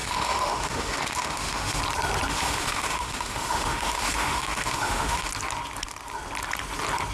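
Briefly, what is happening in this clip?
Water jets spraying and pattering on the camera from inside a running dishwasher during the wash, with a steady whine under the splashing.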